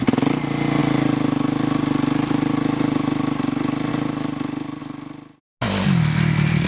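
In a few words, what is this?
motorcycle engine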